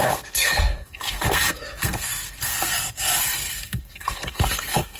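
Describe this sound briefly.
Stiff file folders and paper being handled: rustling as the cover is opened and the pages turned, with short knocks of the folder against the cutting mat.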